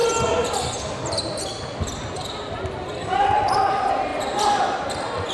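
Gymnasium crowd murmur and voices echoing in a large hall, with a basketball bouncing on the hardwood court now and then.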